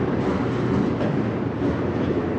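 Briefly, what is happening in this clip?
Autorack freight cars rolling past at close range: a steady, loud rumble of steel wheels on the rails.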